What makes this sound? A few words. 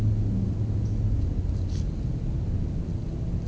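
engine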